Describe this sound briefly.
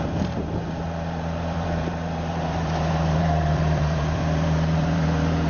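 Bobcat 751 skid steer's Peugeot four-cylinder diesel engine running steadily while the machine drives and turns, with a fainter higher whine wavering in pitch over the engine note.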